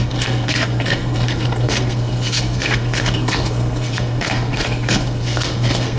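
A deck of tarot cards being shuffled by hand: an irregular run of short card slaps, about three a second, over a steady low hum.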